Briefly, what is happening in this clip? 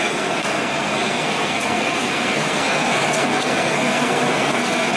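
Fire trucks' diesel engines running steadily.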